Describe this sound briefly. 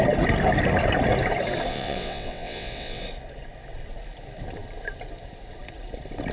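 Scuba diver breathing through a regulator underwater, picked up by a GoPro in its waterproof housing.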